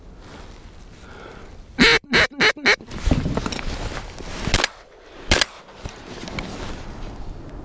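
A quick run of five duck quacks, then two shotgun shots a little under a second apart, the first shot the loudest sound.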